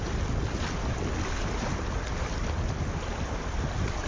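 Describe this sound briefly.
Rushing riffle water splashing against a kayak's bow as it runs downstream, with wind buffeting the microphone and adding a steady low rumble.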